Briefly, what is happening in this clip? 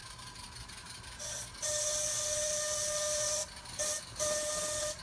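Remote-controlled steam whistle on a garden-railway locomotive blowing a series of short and long blasts, each a pitched tone with a hiss of steam.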